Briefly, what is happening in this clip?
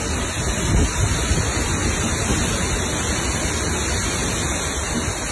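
Heavy storm rain with strong wind gusts buffeting the microphone, a loud steady rush of noise with a gusty low rumble.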